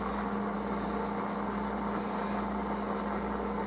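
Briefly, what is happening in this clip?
Handheld plumbing torch burning steadily on low heat: a constant, even hum and hiss.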